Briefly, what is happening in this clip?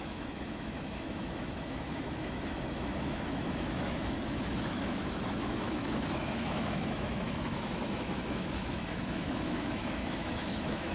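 Mixed freight train cars rolling past on the rails: a steady loud rumble of steel wheels, with a thin high-pitched squeal from the wheels coming and going over it.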